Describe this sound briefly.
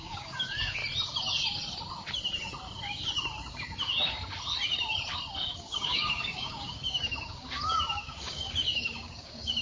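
Birds calling outdoors.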